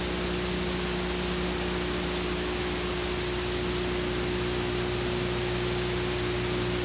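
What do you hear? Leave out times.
Steady hiss with a low electrical hum underneath: the noise floor of an old analogue videotape recording, with no other sound standing out.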